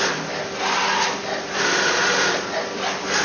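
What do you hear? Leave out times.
Filotec CNC scoring machine for circuit-board panels running, its X and Y axes and panel-turning device moving.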